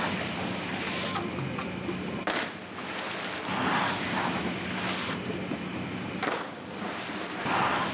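Water splashing as skiers land in a water-ramp pool, a rushing splash about every four seconds over a steady low hum, with a few sharp knocks between the splashes.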